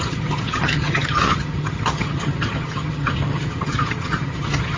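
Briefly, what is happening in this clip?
Two Pembroke Welsh corgis chewing and crunching raw cabbage leaves: irregular crisp crunches and crackles of the leaves breaking in their teeth.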